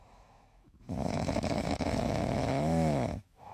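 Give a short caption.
Sleeping flat-faced dog snoring loudly.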